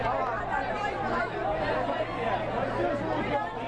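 Crowd chatter: many voices talking over one another, with a steady low hum underneath.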